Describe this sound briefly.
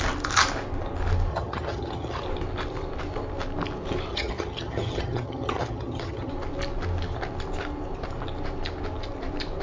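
Close-up chewing of crisp pani puri shells.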